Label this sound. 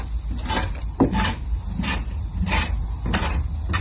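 hand tool on wood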